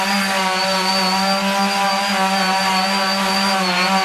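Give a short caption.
Handheld electric detail sander running steadily, sanding black paint off a metal front door. Its motor hum dips slightly in pitch a couple of times.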